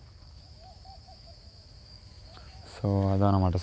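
Steady high-pitched insect drone over a quiet field, with a faint wavering call about a second in; a man's voice cuts in about three seconds in.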